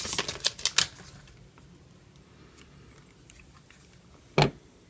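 Thin plastic protective film crinkling as it is peeled off a power bank for about a second, then faint handling, and one short sharp knock near the end.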